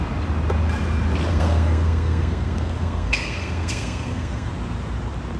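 Steady low background rumble, with two short metallic clinks about three seconds in as the loaded barbell is gripped.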